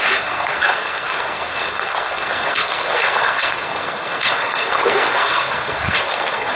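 Moving water, heard as a steady trickling hiss, with two sharp knocks about two and a half and four seconds in.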